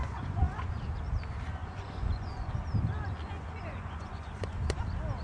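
A horse's hoofbeats on an arena's sand surface as it walks, with small birds chirping throughout and a single sharp click about four and a half seconds in.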